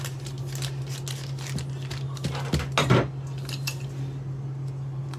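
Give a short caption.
Hands working pie dough on a sheet of baking paper.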